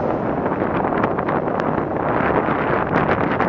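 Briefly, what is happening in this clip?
Steady rush of wind on the microphone of a moving moped, with the moped's running noise mixed in underneath.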